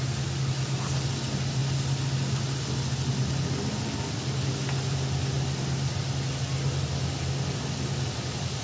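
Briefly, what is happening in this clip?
Pork belly frying in oil in a wok, a steady sizzling hiss over the constant low hum of the induction cooktop's cooling fan.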